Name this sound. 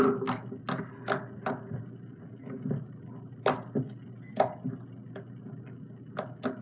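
slime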